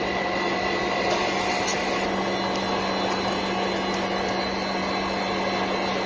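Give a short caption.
Steady machine hum at an unchanging pitch, with a few faint clicks as the cracked, frozen cover glass of a Samsung Galaxy S7 edge is pried away from its screen.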